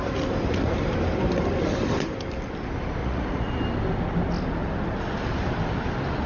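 A rolling suitcase's wheels clicking over a tiled floor, ending in one sharp knock about one and a half seconds in, then steady road traffic noise.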